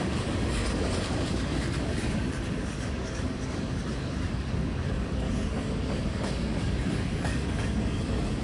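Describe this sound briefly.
Freight train of tank cars and covered hopper cars rolling steadily past close by: a continuous low rumble of steel wheels on the rails, with occasional clicks.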